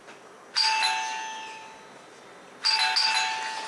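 Doorbell rung twice, about two seconds apart. Each ring is a bright chime that fades out slowly, and the second ring has two quick strikes.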